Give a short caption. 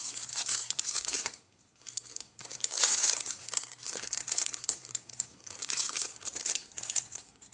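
Clear plastic shrink-wrap on a boxed watercolour set and a palette pack crinkling and crackling as hands turn and handle the packs.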